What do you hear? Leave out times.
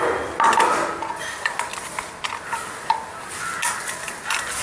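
A small wooden box being handled and worked with a metal hand tool on a concrete ledge.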